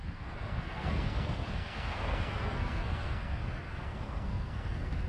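Small waves washing over shore rocks with a foamy hiss, one swelling about two seconds in, under wind buffeting the microphone.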